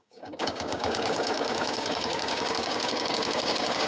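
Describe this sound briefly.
Domestic sewing machine stitching free-motion through a quilt top and batting with the feed dogs lowered.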